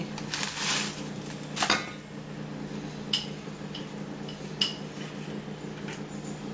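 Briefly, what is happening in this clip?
Kitchen clatter of dishes and utensils being handled.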